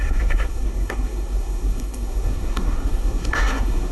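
Computer keyboard keys and mouse clicks: a handful of separate, scattered clicks as a number is typed in and a button is clicked.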